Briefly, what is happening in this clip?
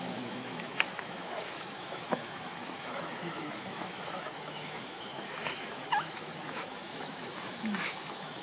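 Steady high-pitched drone of insects.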